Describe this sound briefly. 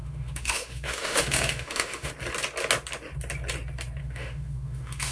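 Doritos tortilla chips crunching as they are bitten and chewed, in irregular crackles, with the plastic chip bag crinkling as a hand works in it.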